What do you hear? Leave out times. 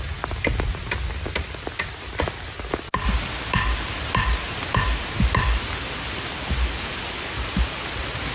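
Blade chopping a point onto a wooden stake.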